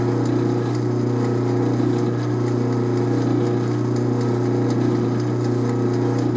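Atlas metal lathe running at a steady speed, its motor and drive giving a constant hum, while a fine drill bit in a hand-held pin chuck drills a small hole into the spinning workpiece.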